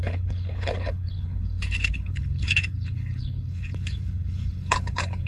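Footsteps scraping and clicking irregularly on rocky, stony ground, over a steady low rumble.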